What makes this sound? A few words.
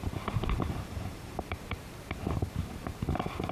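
fishing reel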